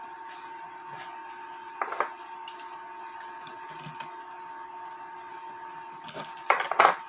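Small metal clicks and knocks of a clock wheel being fitted and tightened into the Jacobs chuck of a watchmaker's lathe: a short clatter about two seconds in and a louder cluster near the end. A steady faint hum runs underneath.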